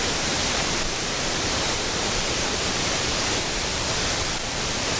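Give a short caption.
Loud, steady rush of water.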